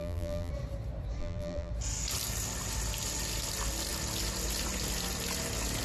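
Water running steadily, starting suddenly about two seconds in.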